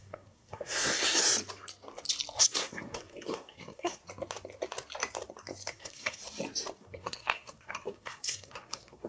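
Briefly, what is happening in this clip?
Close-miked eating sounds: wet chewing and slurping, with chopsticks and a spoon clicking and scraping on dishes.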